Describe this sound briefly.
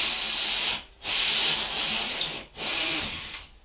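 A tool cutting into the ceiling board for a fan mounting hole, a rough rasping noise in about five stretches broken by brief pauses.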